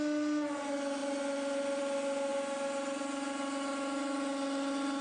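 150-ton hydraulic press running with a steady hum under the strain of pressing an aluminium cylinder. About a second in, the pitch drops slightly and a hiss rises as the load on the ram builds.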